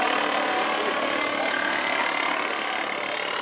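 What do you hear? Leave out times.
Twin engines of a quarter-scale Beech 18 model airplane droning in flight, fading slightly as it flies away.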